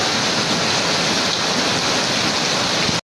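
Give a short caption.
Heavy rain pouring down, a dense steady hiss of downpour.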